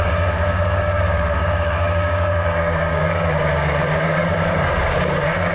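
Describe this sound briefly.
Blade quadcopter's electric motors and propellers whirring steadily, recorded on board the drone.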